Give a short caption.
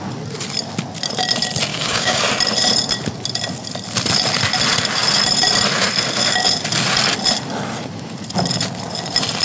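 Dry, dusty clay soil crumbled in the hand.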